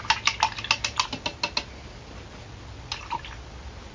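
A quick run of light clicks or taps, about five a second for nearly two seconds, then a short cluster of a few more about three seconds in.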